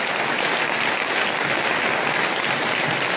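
Audience applauding, a steady mass of hand claps holding at an even level.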